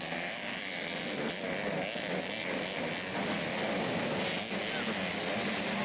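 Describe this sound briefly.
Modified 125 cc four-stroke underbone motorcycles racing on a dirt track, their engines revving hard and rising and falling in pitch as the riders work the throttle, over a crowd's noise.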